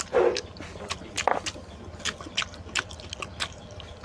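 A person chewing a mouthful of oily mutton curry close to a clip-on microphone, with wet mouth smacks and irregular clicks.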